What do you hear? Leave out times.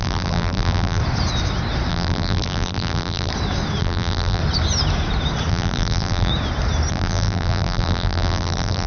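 Many songbirds chirping and singing, short high calls scattered throughout, over a steady low rumble.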